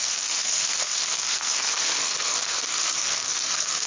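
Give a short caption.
Chopped onions, spring onions and bell peppers sizzling in oil in a frying pan.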